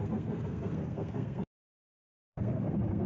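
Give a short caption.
Cabin driving noise of a Suzuki Every DA64V van, in three short stretches with two brief silent gaps between them. The last and loudest stretch is taken while braking at speed, the condition in which the van makes a noise that the owner traces to a dried-out, ungreased brake caliper pin.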